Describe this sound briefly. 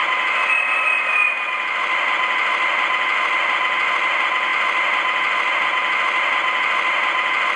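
MTH O gauge ES44AC model locomotive's Proto-Sound 3.0 diesel sound running steadily over the noise of its wheels on the track.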